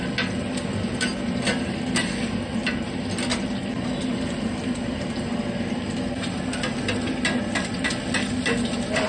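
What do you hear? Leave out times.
Food sizzling on a flat steel griddle while metal spatulas scrape and clack against the plate as egg fried rice is stir-fried.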